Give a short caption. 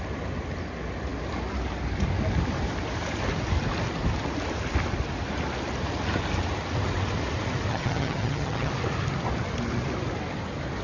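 Steady rush of running floodwater flowing across a road.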